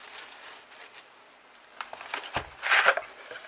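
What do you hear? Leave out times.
Plastic shrink wrap crinkling in bursts as it is pulled off a cardboard trading-card booster box.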